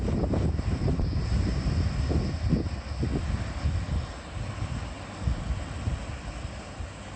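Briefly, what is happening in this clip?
Wind buffeting the microphone in uneven gusts, over a steady rush of water pouring down a concrete dam spillway.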